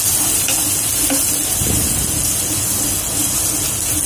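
Sliced onions sizzling in hot oil in a nonstick karahi as they are stirred with a wooden spatula, with a couple of light clicks of the spatula on the pan. The onions are just starting to brown at the edges.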